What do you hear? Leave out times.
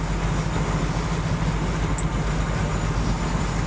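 Sportfishing boat's engines running steadily, the boat moving slowly ahead, as a steady drone with a broad rush over it.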